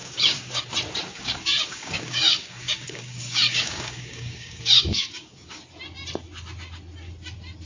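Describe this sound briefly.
Small aviary finches chirping.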